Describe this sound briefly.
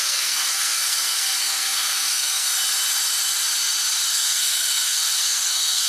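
Cordless drill spinning a Mothers PowerBall foam polishing ball against a plastic headlight lens at high speed, polishing the hazed lens with compound.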